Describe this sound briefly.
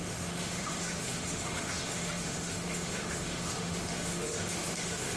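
Kitchen mixer tap running, its stream splashing into a stainless steel sink.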